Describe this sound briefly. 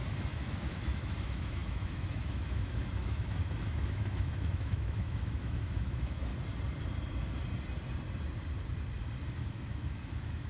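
Double-stack intermodal freight train's loaded well cars rolling past: the steady, low rumble of steel wheels on the rails.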